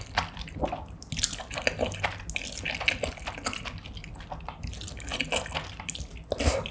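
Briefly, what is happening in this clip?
Close-miked eating sounds of someone slurping and chewing saucy stir-fried instant noodles (cheese stir-fried ramyeon).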